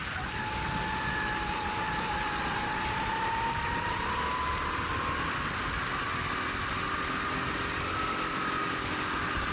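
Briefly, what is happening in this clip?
Honda GX270 single-cylinder four-stroke engine of a Formula 270 race kart at racing speed, heard onboard over a steady rush of wind noise.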